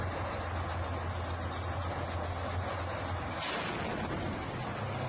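A tank's engine running with a steady low drone. About three and a half seconds in comes a louder blast with a rushing tail, the tank's gun firing.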